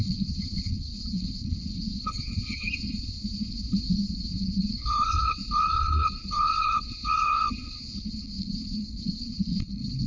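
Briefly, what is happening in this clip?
Juvenile peregrine falcon's food-begging calls.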